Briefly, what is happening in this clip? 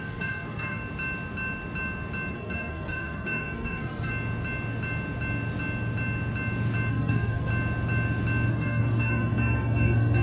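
Approaching BNSF diesel freight train.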